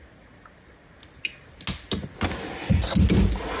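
Short sharp clicks and small handling rustles from a wire-stripping tool closing on thin insulated wires and pulling the insulation off, starting about one and a half seconds in and growing busier near the end.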